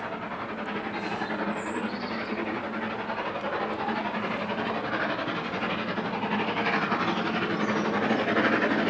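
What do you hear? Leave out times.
Steam locomotive approaching under steam, its exhaust and running noise growing steadily louder as it nears.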